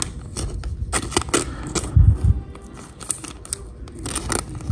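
Trading cards being handled: a run of sharp clicks and rustles as cards slide over one another, with two soft low thumps about one and a half and four and a half seconds in.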